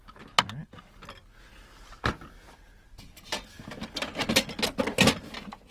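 Metal hand tools knocking and clinking as they are handled and put down: a couple of separate knocks, then a busy run of clattering from about halfway through.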